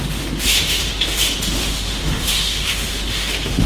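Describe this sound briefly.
Bare feet shuffling and sliding on tatami mats during aikido practice, with irregular thumps of partners falling onto the mats and the rustle of training uniforms, echoing in a large hall.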